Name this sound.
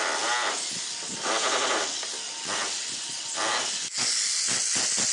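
hammer drill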